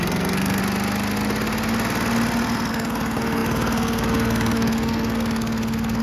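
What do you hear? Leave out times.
Victa Mustang lawn mower's two-stroke engine running just after a pull start.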